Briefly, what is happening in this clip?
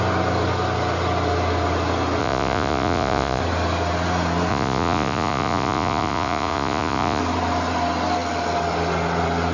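Loaded Mitsubishi Fuso 220 PS dump truck's diesel engine pulling hard up a steep grade, getting louder as it approaches.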